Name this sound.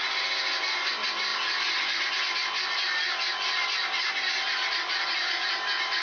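sheep shears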